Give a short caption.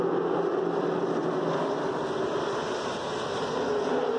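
A pack of NASCAR Cup stock cars running at full throttle past the grandstand, their V8 engines blending into one continuous drone.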